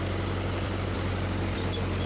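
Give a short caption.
1948 Ford 8N tractor's four-cylinder flathead engine idling steadily, running smoothly on its freshly cleaned carburetor.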